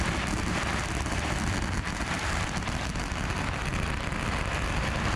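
A long string of firecrackers going off in a continuous dense crackle of rapid small bangs.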